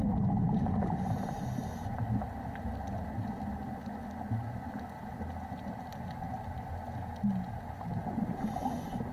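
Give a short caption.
Scuba diver's breathing underwater.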